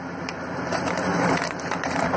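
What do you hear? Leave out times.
Old fuel filter element from a Ram 6.7L diesel being pulled out of its housing by hand: scattered plastic clicks and rustling, rubbing sounds over a steady low hum.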